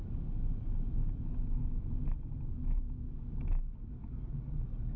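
Ford Focus ST engine and road noise heard inside the cabin at track speed: a steady low drone. There are a few short knocks around the middle, and the level dips briefly about four seconds in.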